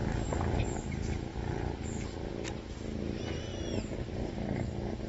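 Kitten purring faintly and steadily while being stroked, close to the microphone.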